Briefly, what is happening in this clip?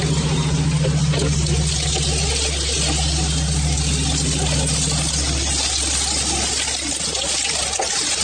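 A steady low hum runs under the crackle of dry leaves and twigs as the Reely Free Men RC scale crawler drives over the forest floor.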